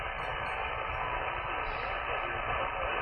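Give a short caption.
Icom IC-7300 transceiver receiving single-sideband on 14.235 MHz (20-metre band): steady hiss of band static from its speaker, cut off sharply above about 3 kHz by the receive filter, with a few faint steady whistles in it.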